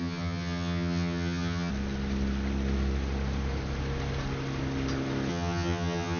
Soundscapes > Nature
A recording of a small boat passing by on a canal.
ambience, recording, Field, boat, canal, small